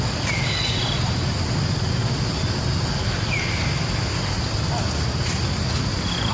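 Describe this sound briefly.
Steady high drone of insects.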